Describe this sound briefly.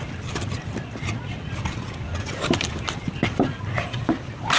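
Scattered small clicks, taps and knocks of bamboo and wooden parts being handled and fitted together on a table.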